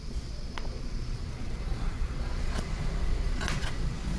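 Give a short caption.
Small kitchen knife slicing shallots on a plastic cutting board.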